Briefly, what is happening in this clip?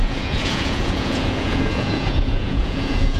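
Double-stack intermodal container train rolling past at about 70 mph: steady rumble and rhythmic wheel clatter of the well cars.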